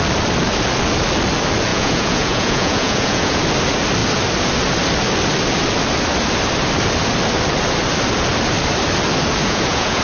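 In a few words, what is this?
wind noise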